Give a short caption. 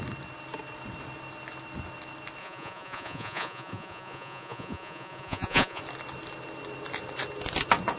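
Paper padded mailer and clear plastic bag rustling and crinkling as they are opened by hand to unpack circuit boards.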